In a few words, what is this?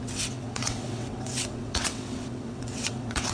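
trading cards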